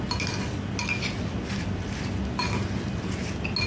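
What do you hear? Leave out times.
A metal spoon clinking against a glass bowl while diced apples with sugar and cinnamon are stirred: light, irregular clinks, about eight of them.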